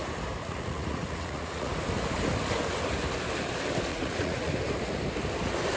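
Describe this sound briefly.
Ocean surf.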